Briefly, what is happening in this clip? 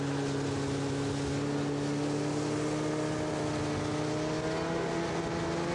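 A vehicle engine running at steady revs.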